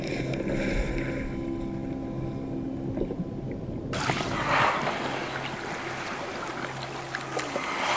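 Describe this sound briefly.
Low steady drone over underwater water noise.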